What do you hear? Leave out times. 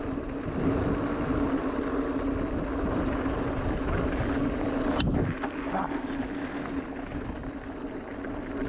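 Mountain bike rolling fast down a dirt fire road.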